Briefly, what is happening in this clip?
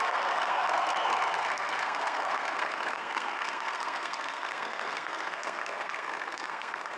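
A large arena audience applauding.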